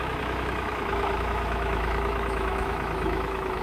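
Farm tractor's diesel engine running steadily close up, a low rumble with a steady hum above it, as the tractor rolls slowly along a dirt track.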